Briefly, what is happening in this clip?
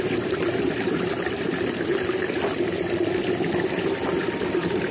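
Running water trickling steadily, an even, unbroken babble with no strokes or rhythm.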